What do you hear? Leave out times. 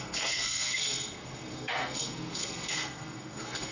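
Kitchen utensils being handled.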